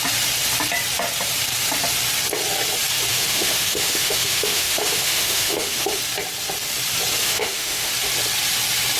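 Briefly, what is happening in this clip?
Diced sausage, onion, bell pepper and celery sizzling in a hot frying pan.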